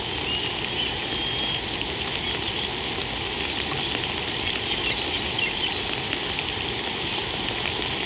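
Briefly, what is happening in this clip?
Steady rain falling on water and ground, a continuous hiss with many small drop ticks scattered through it.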